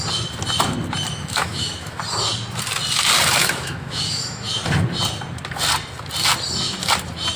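A sun bear tearing the fibrous husk off a coconut with its claws and teeth: irregular crackling, ripping and scratching, with a louder tearing burst a little under three and a half seconds in.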